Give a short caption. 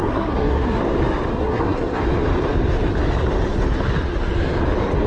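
A Onewheel board riding fast along a dirt trail: a steady, rough rolling rumble from the tire on the trail surface, mixed with wind on the microphone.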